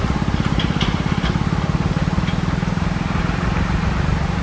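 Diesel locomotive engine running with a low, steady throbbing beat as the train approaches on a curve.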